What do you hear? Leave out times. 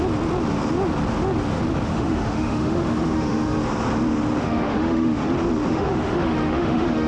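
Racing hydroplane's engine running hard at speed, heard from the cockpit, its pitch wavering with the chop, over a steady rush of wind and water spray.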